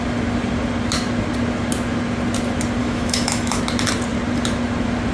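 Scattered light clicks from fingers handling a small plastic jar of nail crystals, with a quick cluster of clicks about three and a half seconds in, over a steady low hum.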